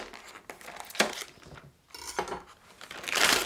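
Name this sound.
plastic packaging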